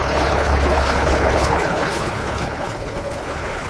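Low, steady rumble of a motor vehicle's engine, which cuts off abruptly about two seconds in, leaving a faint outdoor hush.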